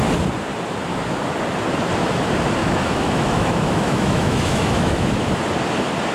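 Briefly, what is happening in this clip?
Wind rushing over the microphone, loud and steady.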